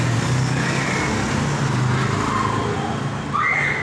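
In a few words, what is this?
traffic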